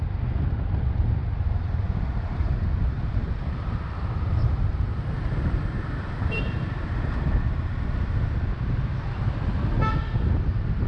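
Steady wind buffeting and road rumble while riding a motorbike through city traffic, with short vehicle horn toots about six and a half seconds in and again about nine and a half seconds in.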